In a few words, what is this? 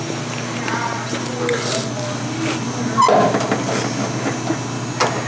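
power tool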